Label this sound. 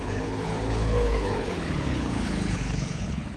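motor vehicle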